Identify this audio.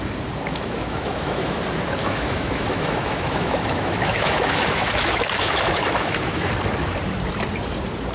Soundscapes > Nature
Waves and wind
Wind noise in Calanques National Park and waves.